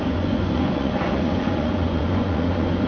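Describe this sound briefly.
Ship diesel engines running steadily with a strong low hum. A high whine above it slowly rises in pitch.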